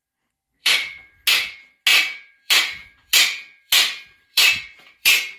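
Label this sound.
hammer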